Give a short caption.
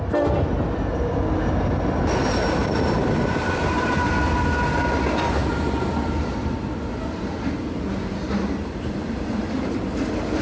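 Norfolk Southern intermodal freight train passing.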